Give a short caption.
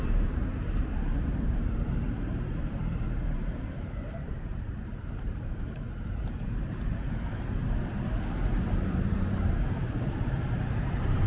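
City street traffic.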